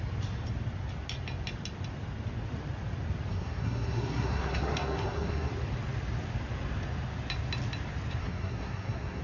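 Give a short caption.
A metal spoon clinking against a cast-iron khanom krok pan as pancakes are scooped out.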